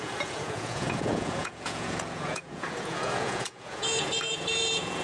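Steel cleaver chopping goat meat on a wooden log chopping block: about six sharp, irregular chops over street noise. From about four seconds in, a horn sounds in quick repeated beeps.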